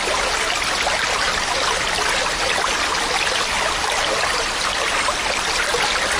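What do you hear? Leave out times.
River water flowing: a steady, even rush with many small gurgles and splashes.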